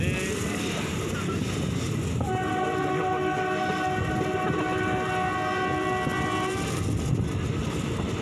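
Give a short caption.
Passenger train running along the track, heard from the open door of a moving coach as a steady low running noise.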